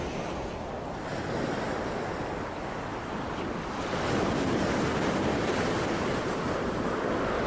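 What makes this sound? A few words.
ocean waves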